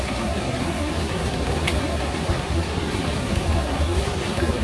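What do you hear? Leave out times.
Stainless steel pot of chicken adobo bubbling at a boil on a gas stove, with a steady low hum underneath and a few faint clicks.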